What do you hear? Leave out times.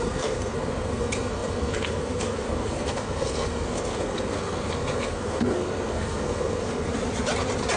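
A honeybee colony buzzing steadily in an open hive.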